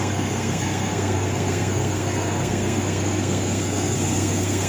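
Small motor of a canal tour boat running steadily with an even low hum.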